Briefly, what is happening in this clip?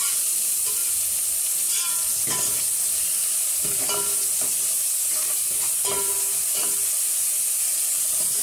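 Diced red onions sizzling in hot oil in an aluminium pot.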